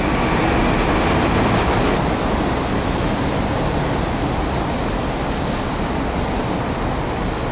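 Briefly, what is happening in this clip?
An electric train passing close by.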